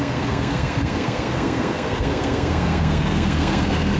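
A car engine idling steadily, with a few soft handling knocks.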